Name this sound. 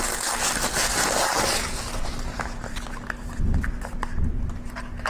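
wrapping paper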